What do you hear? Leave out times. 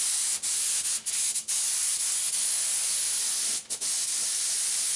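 A compressed-air gravity-feed spray gun hissing as it sprays epoxy primer through a 1.8 mm nozzle.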